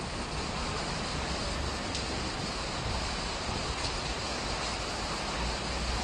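Steady rushing noise of tropical-storm wind and rain, with gusts buffeting the microphone.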